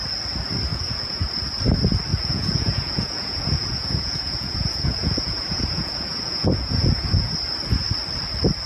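Steady, high-pitched chorus of night crickets, with irregular low rumbling gusts underneath.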